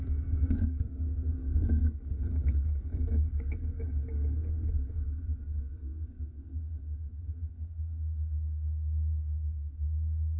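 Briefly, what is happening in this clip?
Alfa Romeo GTV6's V6 exhaust heard from the back of the car while driving, a steady low rumble with the engine note rising and falling as the revs change.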